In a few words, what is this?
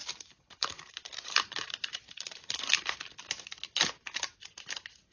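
foil wrapper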